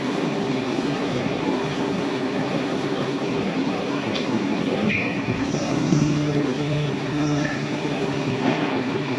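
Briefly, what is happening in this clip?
A 60-stall rotary milking parlour turning and milking: a steady mechanical running hum and rumble of the rotating platform and milking equipment, with a few short metallic squeaks and clicks.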